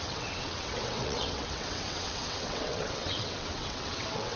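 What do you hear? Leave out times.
Steady rushing background noise with a few faint, short high chirps.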